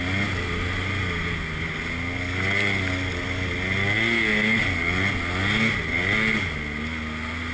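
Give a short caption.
Snowmobile engine under throttle, its pitch rising and falling as the sled ploughs through deep snow.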